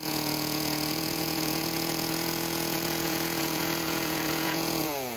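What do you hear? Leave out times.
Two-stroke gas chainsaw running at high revs while cutting through 1-inch pine boards.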